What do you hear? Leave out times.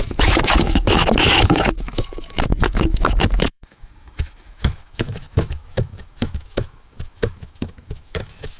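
Paper dragon puppet handled close to a microphone: crinkling paper and many small clicks and taps.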